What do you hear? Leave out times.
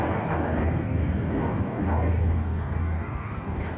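Jet engines of a twin-engine business jet roaring as it climbs out after takeoff and passes overhead.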